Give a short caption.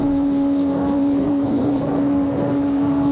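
Small electric motor and propeller of a homemade radio-controlled airplane droning at a steady pitch in flight, with rushing wind noise.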